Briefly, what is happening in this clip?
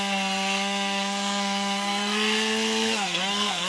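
Two-stroke chainsaw cutting into the base of a large tree trunk.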